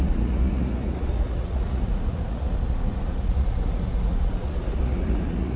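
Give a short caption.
Inside a car's cabin while it drives over a snow-covered frozen lake: the engine and tyres make a steady low rumble.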